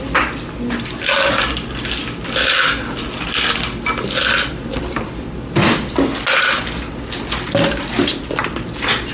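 Shrimp and snow crab shells being peeled and cracked by hand close to the microphone, with seafood being dipped in sauce: an irregular string of sharp crackles and clicks.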